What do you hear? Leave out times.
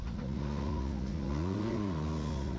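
Side-by-side UTV engine revving up and down over and over.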